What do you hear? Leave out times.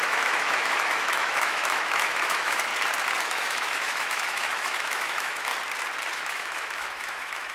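Audience applauding.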